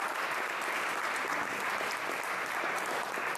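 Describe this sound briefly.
Audience applauding.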